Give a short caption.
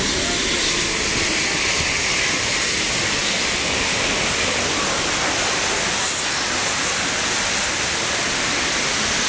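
Railway carriage rumbling and clicking over the rails behind steam locomotives.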